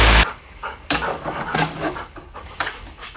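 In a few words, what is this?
fan; dog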